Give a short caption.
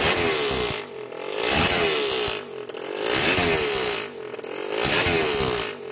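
A 150 cc single-cylinder four-stroke race underbone motorcycle engine is being warmed up on the stand. The throttle is blipped over and over.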